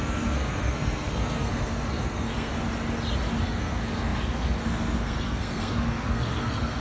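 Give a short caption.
Outdoor city ambience.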